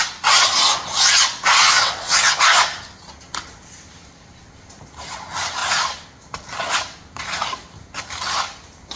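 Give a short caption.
Comb scraped across wet paint on a stretched canvas in repeated rasping strokes.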